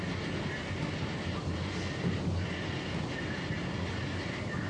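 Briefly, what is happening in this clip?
R160B subway train running: steady rumble of steel wheels on the rails.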